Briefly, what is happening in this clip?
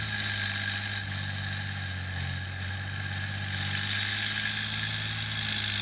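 BVP-1 (BMP-1) infantry fighting vehicle on the move.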